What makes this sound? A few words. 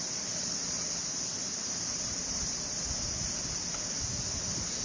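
insects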